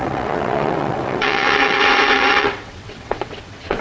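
An electric buzzer sounds once, a steady rough buzz of a little over a second that cuts in and off sharply, after a soft rising hiss; a few light clicks follow near the end.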